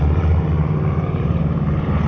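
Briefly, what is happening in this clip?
Single-engine piston propeller plane at full power on its takeoff run and climb-out.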